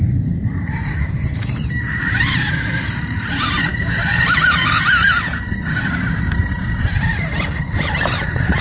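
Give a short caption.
Small electric RC rock crawler's motor and gears whining, rising and falling with the throttle as it climbs rock, with tyres scraping and clicking on stone.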